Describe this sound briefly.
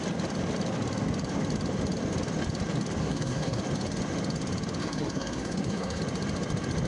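Engine of a motorised rail track car running steadily as the car travels along the track, heard from on board.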